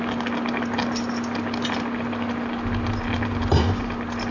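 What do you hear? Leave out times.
Pan of greens cooking on an induction cooktop: a steady hum with a faint sizzle.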